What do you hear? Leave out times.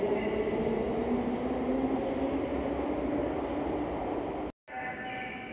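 Subway train pulling out of the station, its traction motors whining and rising slowly in pitch as it gathers speed over the rumble of wheels on the rails.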